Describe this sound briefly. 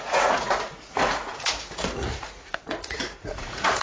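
Handling noise as a wooden window sash is carried and lifted into its frame: irregular knocks, bumps and scrapes.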